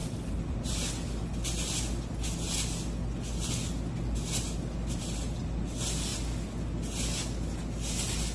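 Straw broom sweeping fallen leaves and twigs across bare dirt, a rhythmic swish about once a second.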